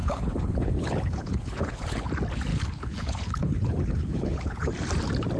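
Kayak paddle strokes splashing and dripping in the water, with wind buffeting the microphone.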